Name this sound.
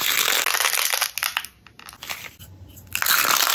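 paper cup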